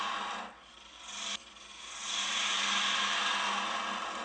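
A large gouge cutting the walnut stem of a goblet turning on a wood lathe, the tool shearing the wood with a rushing scrape. It comes in two passes: a short one at the start and a longer one from about two seconds in.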